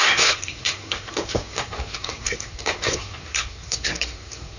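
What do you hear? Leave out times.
Paper crinkling and rustling as a McDonald's paper takeaway bag and its paper receipt are handled.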